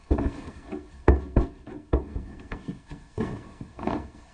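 Cardboard puzzle box being handled: several knocks and thumps, the loudest about a second in, with rustling, sliding sounds between them.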